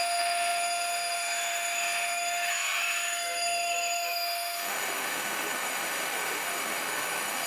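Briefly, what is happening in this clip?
QOUTOO cordless stick vacuum running steadily, a constant motor whine over the rush of air, as its floor head is pushed over parquet.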